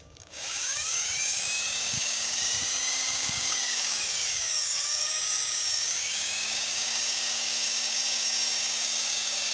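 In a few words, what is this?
electric drill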